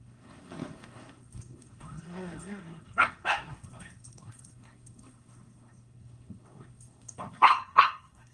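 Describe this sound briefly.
Small dogs barking in play.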